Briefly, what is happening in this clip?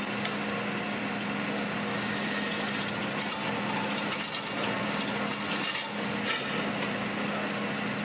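Metal-spinning lathe running with a steady hum while a hand-held spinning bar rubs and scrapes against the rotating sheet-metal dome, with scattered sharp clicks.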